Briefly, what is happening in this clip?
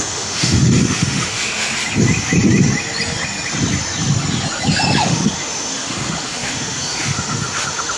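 Outdoor natural ambience.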